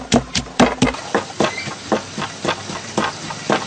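Wooden pestle pounding garlic and chili in a wooden mortar: quick, even strikes about four or five a second, which after about a second become slower, softer and irregular.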